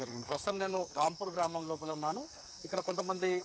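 A voice speaking in Telugu over a steady high-pitched insect-like hum, like crickets.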